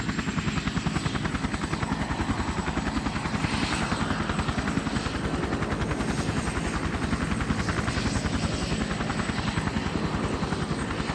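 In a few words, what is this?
helicopter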